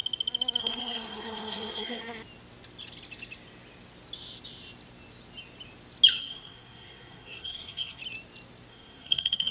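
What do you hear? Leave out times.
Wild birds calling.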